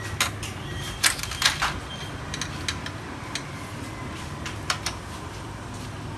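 An LED backlight strip being pried off the sheet-metal back panel of a Samsung 32F5501 LED TV, for replacement because its LEDs have dimmed. It gives a string of sharp clicks and ticks, the loudest two close together about a second in, over a steady low hum.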